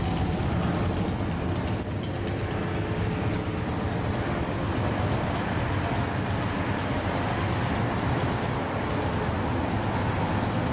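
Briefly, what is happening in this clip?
Cruiser and touring motorcycles riding past on a city street among car traffic, their engines running loud and steady.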